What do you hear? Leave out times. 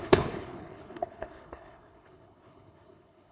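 Aerial fireworks shells bursting with sharp bangs.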